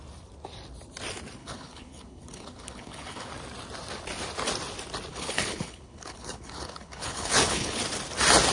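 Dry fallen leaves rustling and crinkling close by as a hand trowel digs in leaf litter and soil and a cat steps through the leaves; the rustling gets louder near the end.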